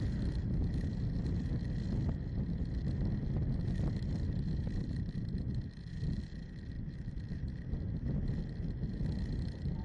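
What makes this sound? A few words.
vehicle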